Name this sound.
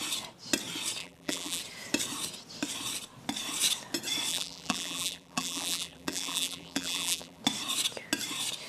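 knife sharpening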